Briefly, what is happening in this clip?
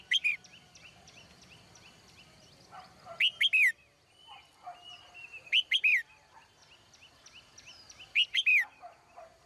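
Caged red-whiskered bulbul calling.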